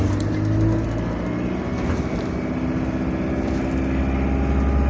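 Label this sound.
bus engine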